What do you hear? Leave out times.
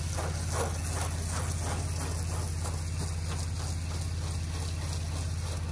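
Steady hum of a running pressure washer engine and pump, under the hiss of a low-pressure water stream from an open ball valve spraying the house wall.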